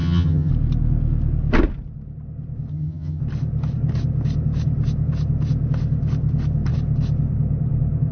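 A car door shutting with a single loud thump about two seconds in, over a steady low hum in the car's cabin. A few seconds later comes a run of evenly spaced ticking, about four a second, which stops before the end.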